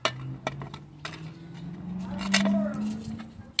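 Small decorative stones clinking lightly against one another and the pot as they are pushed back in over the moss: about half a dozen separate small clicks spread across the few seconds.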